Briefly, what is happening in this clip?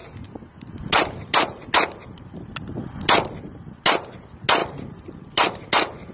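.40-calibre semi-automatic pistol with an extended magazine, fired shot after shot, close to thirty rounds.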